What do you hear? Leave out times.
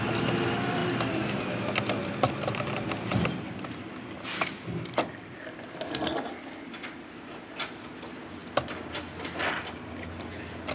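Small clicks, clacks and taps of a diecast toy rear-load garbage truck and its plastic trash cart being handled, the cart tipped against the rear hopper and set down.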